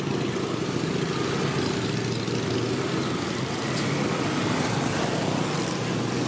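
Busy street traffic, mostly motor scooters with a car among them, running and passing close by: a steady din of small engines.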